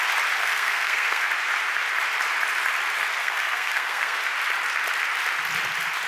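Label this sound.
applause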